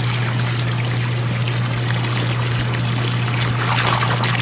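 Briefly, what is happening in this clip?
Garden hose stream pouring and splashing into a plastic wading pool of water.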